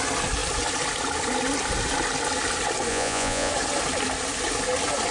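Stream water rushing steadily over rocks, with fish pieces being rinsed in a steel bowl held in the flow.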